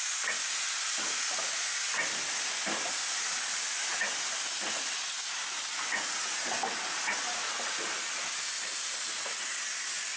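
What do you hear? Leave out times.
A steam locomotive, Robert Stephenson & Hawthorns saddle tank NCB No.49.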